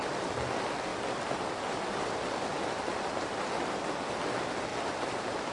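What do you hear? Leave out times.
Steady rain, an even unbroken hiss.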